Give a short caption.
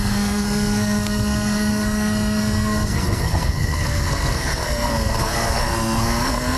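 Rotax Max 125 cc two-stroke kart engine heard from on board, loud, its revs climbing on the straights and dropping sharply under braking into the corners, over and over.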